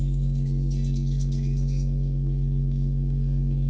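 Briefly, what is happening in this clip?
Steady electrical mains hum, a low buzz with a strong base tone and a ladder of overtones, holding unchanged throughout.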